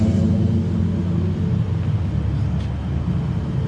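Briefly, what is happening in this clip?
Boeing 737-800 passing overhead.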